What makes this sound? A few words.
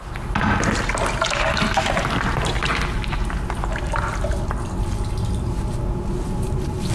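trickling water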